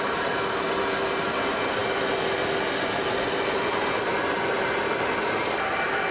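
F-35B fighter jet's engine running: an even rushing noise with a held mid-pitched tone and a thin high whine that rises slightly about four and a half seconds in.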